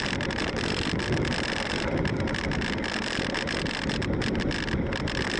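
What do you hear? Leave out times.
Mountain bike rolling over a dirt and gravel trail, picked up by a handlebar-mounted camera: a rushing noise of tyres on the rough surface with frequent clicks and rattles from the bike.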